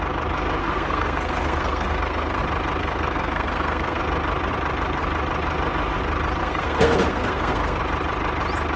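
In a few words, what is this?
small motor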